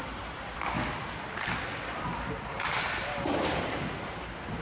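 Ice hockey play echoing in a rink: sharp clacks of sticks and puck and thuds against the boards, five in all, the loudest about three and a half seconds in.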